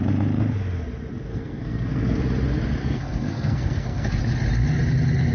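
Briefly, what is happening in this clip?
Classic car engines pulling away one after another.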